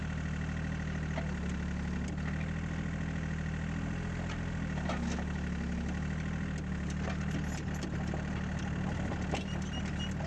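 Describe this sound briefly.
Hitachi EX30 mini excavator's diesel engine running steadily as it works, with scattered light clicks and scrapes as the bucket rakes through dry grass and brush.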